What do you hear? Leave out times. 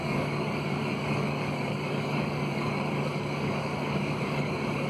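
Scania K230UB city bus heard from inside the passenger cabin while under way: its Scania DC9 diesel engine running steadily and the radiator fan howling, with road noise.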